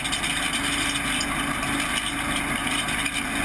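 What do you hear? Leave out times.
Riding lawn tractor's small engine running steadily while the tractor is driven, heard close up.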